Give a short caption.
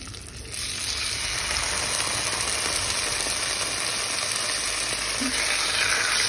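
Marinated pork shoulder pieces laid into hot oil in a frying pan.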